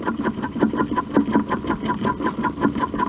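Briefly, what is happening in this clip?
Scattered clicks as a Maxxis tubeless tyre is worked onto the rim.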